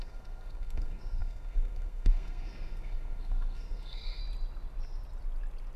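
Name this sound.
turkey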